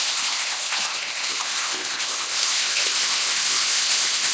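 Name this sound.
running water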